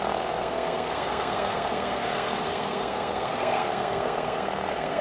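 Machinery running steadily with a fast, even mechanical rattle.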